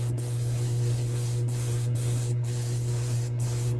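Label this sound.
airbrush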